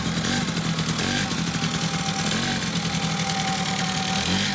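1971 Arctic Cat Prowler mini bike's small single-cylinder engine idling, with short throttle blips about a second in, midway and near the end.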